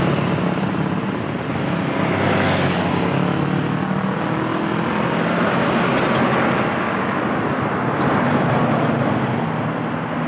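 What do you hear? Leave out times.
Road traffic passing close by.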